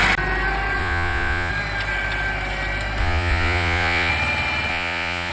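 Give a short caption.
SAME Laser 90 tractor's air-cooled diesel engine working under load while pulling a harrow.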